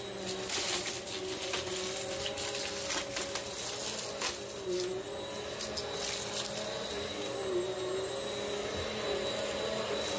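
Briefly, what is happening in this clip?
Upright vacuum cleaner running on carpet, its motor tone steady but dipping slightly in pitch now and then as it is pushed, with frequent sharp clicks and rattles of coins, pebbles and grit being sucked up through it.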